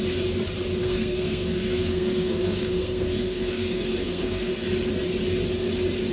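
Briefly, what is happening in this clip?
Oil sizzling steadily as spring rolls (lumpia shanghai) deep-fry in a pot, with a steady hum underneath.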